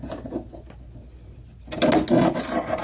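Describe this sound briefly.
A long metal tool clicking and tapping against the inverter's sheet-metal chassis and board edge.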